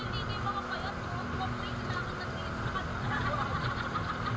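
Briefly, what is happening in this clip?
Outrigger boat's engine droning steadily under a wash of wind and rough water, with passengers' voices laughing and crying out now and then, including a few short rising-and-falling cries.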